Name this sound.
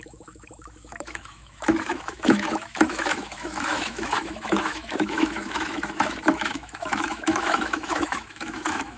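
water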